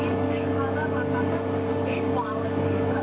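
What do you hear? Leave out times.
A DUKW amphibious vehicle's engine running steadily while the vehicle cruises afloat: a constant, even drone with a strong hum.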